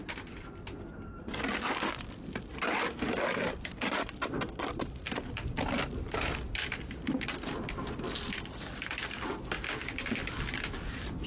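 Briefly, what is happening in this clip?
A wooden scraper and gloved hand scraping small sea snails off a rough concrete breakwater block, the snails rattling down into a plastic bucket.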